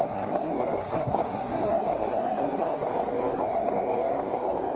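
Motorcycle riding along at steady speed: a steady rush of wind on the microphone, with the engine running underneath.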